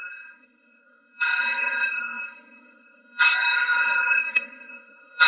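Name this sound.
church bell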